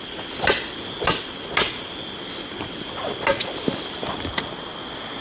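Parang blade chopping into the top of a wooden stake that rests on a root, flattening it with firm blows. There are four sharp chops, three in quick succession and a fourth after a pause of about a second and a half, with a few lighter taps. A steady high insect drone runs underneath.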